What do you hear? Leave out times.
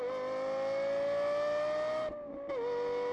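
Lexus LFA's V10 at full throttle near its 9,000 rpm limit: a loud, high engine wail whose pitch climbs steadily in each gear.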